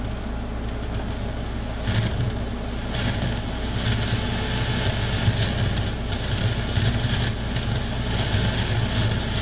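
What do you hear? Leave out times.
Radio static from an SDRplay receiver running SDRuno, tuned to 3.5 MHz and played through speakers.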